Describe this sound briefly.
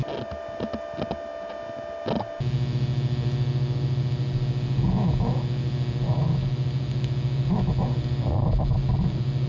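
TIG welding arc on steel tubing, set at about 110 amps, buzzing steadily as a bead is run.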